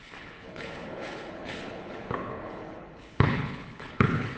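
Basketball bouncing on a concrete court: a faint thud a little over two seconds in, then two sharper, louder thuds less than a second apart near the end.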